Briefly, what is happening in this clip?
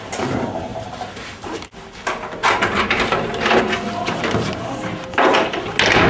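A door being handled.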